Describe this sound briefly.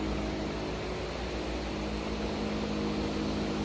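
Steady mechanical hum of building machinery, like ventilation fans, holding several low tones that never change pitch.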